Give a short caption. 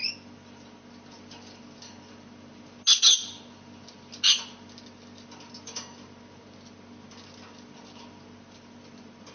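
Rainbow lorikeet giving short, harsh screeches.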